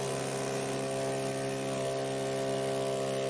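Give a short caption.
Milwaukee M18 CHP cordless rotary hammer in chisel mode, breaking a concrete block: a steady, rapid hammering in four runs.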